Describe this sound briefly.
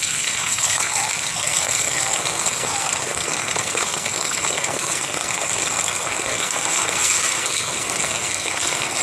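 Water gushing steadily from a hose watering coffee plants.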